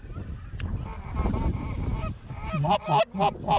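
Canada geese honking in a quick run of short, loud calls that come in about two-thirds of the way through, over wind buffeting the microphone.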